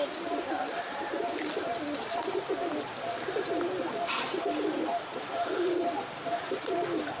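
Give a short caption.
Several pigeons cooing, their short warbling calls overlapping one another throughout.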